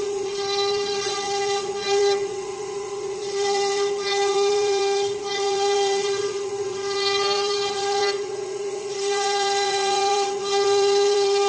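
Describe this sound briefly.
CNC router spindle whining steadily at a high pitch while its V-bit carves grooves into a wooden door panel.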